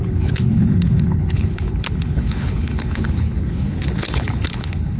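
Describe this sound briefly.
Plastic glow-stick packet crinkling and clicking in the fingers as it is worked at to open it, over a steady low rumble.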